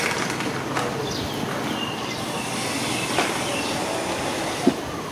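Outdoor ambience with birds chirping now and then, and a few soft knocks and rustles from movement close by.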